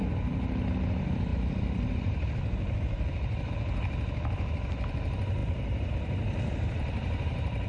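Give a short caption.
Motorcycle engines running with a steady, deep rumble at a loud level.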